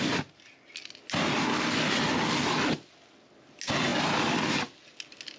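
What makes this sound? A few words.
aerosol flame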